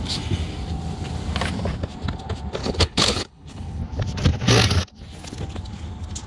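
Cordless driver running in two short bursts, about three seconds in and again just before five seconds, backing out the Torx screws that hold a car's door trim panel, with scraping and handling noise between.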